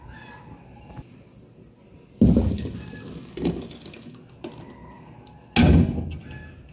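A few sudden knocks as blended tomato mixture is poured from a jug into an aluminium pot of cut yam. The louder knocks come about two seconds in and again about five and a half seconds in, each fading within a second, with softer ticks between.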